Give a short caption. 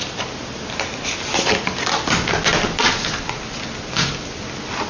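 Playing cards being handled and a card drawn from a fanned deck.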